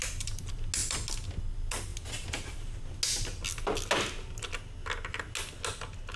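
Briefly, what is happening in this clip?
Socket ratchet clicking in irregular runs as tight bolts on a plastic intake manifold are worked loose.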